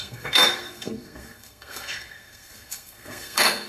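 Two short, sharp knocks, one about half a second in and one near the end, each dying away quickly, with faint handling noise between them.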